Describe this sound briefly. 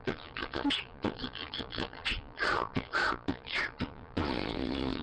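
Beatboxing: a fast, uneven stream of mouth-made drum hits and clicks.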